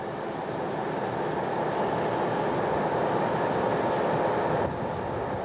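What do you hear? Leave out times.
Steady drone and rumble of a Voith tug's engines under way, with a rushing noise over it; the level swells and eases a little.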